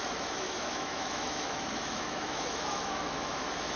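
Osaka Metro 70 series linear-motor subway train pulling into an underground station platform: a steady rumble and hiss of the train rolling in at low speed.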